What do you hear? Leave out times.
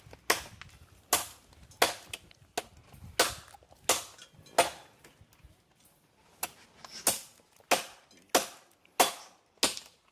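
Wood being chopped: a few faint knocks.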